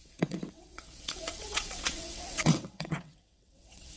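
Scattered clicks and knocks of hands handling small plastic toy parts, with one sharp, loud click about two and a half seconds in, then a short near-silence.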